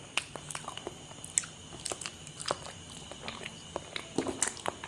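Close-miked mouth chewing soft, ripe small bananas: irregular small wet clicks and smacks, with a few louder clicks just past four seconds in.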